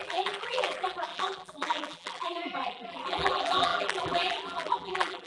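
Audience clapping and cheering in reaction to a line of a spoken-word poem, with scattered claps and voices calling out over it.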